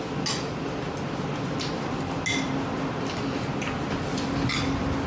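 Occasional light clinks and taps of cutlery against plates during a meal, a handful of separate strokes, the sharpest about a half and two and a half seconds in.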